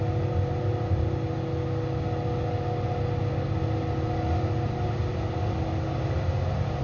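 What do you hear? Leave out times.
Rail-grinding maintenance train working the track: a loud, steady heavy-machinery drone with several held tones.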